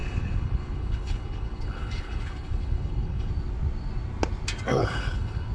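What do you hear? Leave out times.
Bicycle tire being worked onto its metal rim by hand and with a hand tool.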